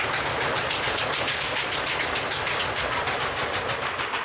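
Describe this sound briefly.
2-8-0 steam locomotive No. 734 working hard, its stack exhaust a rapid, even run of sharp chuffs.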